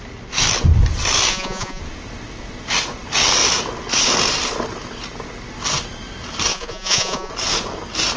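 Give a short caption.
Losi Micro Blade 1:24-scale RC rock crawler's small electric motor and geared drivetrain running in short, irregular bursts of throttle as it crawls over rocks.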